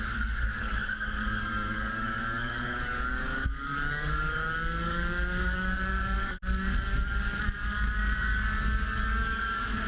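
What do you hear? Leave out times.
Onboard sound of a Rotax Max 125cc two-stroke kart engine at racing speed, its revs climbing steadily along the straights and dropping sharply under braking into the corners.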